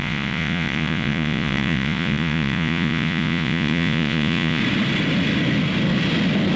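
Jet engines of a Boeing 747 taking off and climbing out overhead: a steady rushing jet noise that grows slowly louder.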